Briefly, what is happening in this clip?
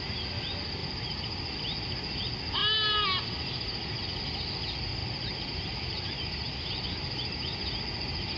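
Savanna ambience.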